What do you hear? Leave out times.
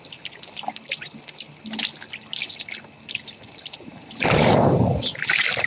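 House sparrows bathing in shallow water: irregular bursts of splashing as they flap their wings in it, with short chirps between.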